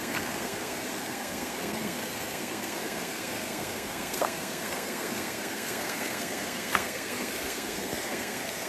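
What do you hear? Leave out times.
Steady rush of a small stream's flowing water.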